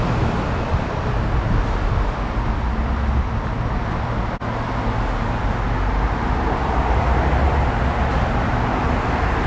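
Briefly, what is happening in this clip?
Road traffic on a multi-lane road: a steady rumble of car engines and tyres that swells now and then as vehicles pass.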